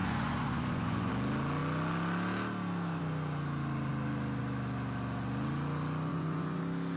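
Square-body Chevy 3/4-ton pickup's engine revving as the truck drives off, the pitch climbing for about three seconds, easing down, then climbing again and holding near the end.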